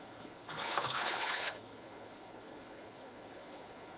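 A sudden burst of clattering and rustling, about one second long and starting under a second in, heard through the audio of a police body-worn camera during a foot pursuit, over a steady low room hum.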